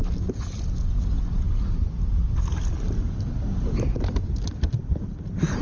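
Steady low rumble on a fishing boat on open water, with scattered clicks and knocks as a bass is swung aboard and the rod and landing net are handled on the deck.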